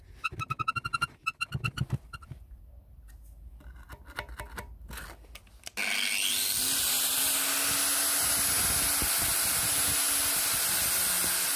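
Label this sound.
angle grinder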